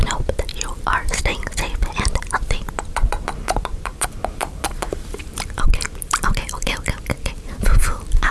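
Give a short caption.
ASMR mouth sounds close to the microphone behind a cupped hand: whispering mixed with rapid clicking mouth and tongue sounds.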